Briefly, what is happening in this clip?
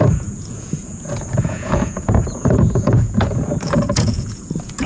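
Knocks and thumps on a kayak's hull and gear while a freshly caught gar is handled on board.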